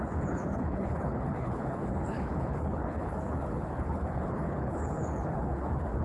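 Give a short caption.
Small songbirds giving short, high chirps here and there over a steady low rumble of outdoor background noise.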